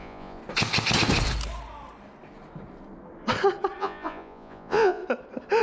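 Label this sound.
airsoft gun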